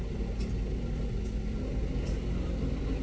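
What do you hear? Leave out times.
KAI CC 201 diesel-electric locomotive approaching slowly, its engine running with a low, steady hum that grows louder as it draws near.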